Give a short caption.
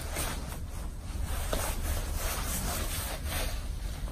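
Fabric and straps rustling as a camouflage bulletproof vest is lifted over the head and pulled on, over a steady low hum.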